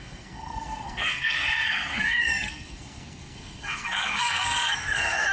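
Gamefowl roosters crowing: two loud crows, the first about half a second in and the second about three and a half seconds in, each lasting about a second and a half and trailing off with a falling pitch.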